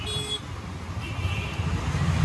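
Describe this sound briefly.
Vehicle horns tooting in traffic.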